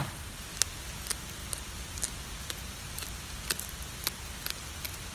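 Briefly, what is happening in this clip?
A calico cat chewing and crunching a small river fish, bones and all.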